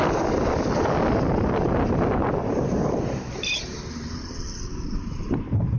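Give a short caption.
Wind buffeting a phone microphone over road traffic noise.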